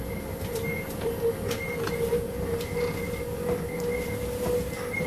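Inside an electric city bus on the move: the electric drive's steady whine over low road rumble, with scattered small rattles and clicks from the cabin.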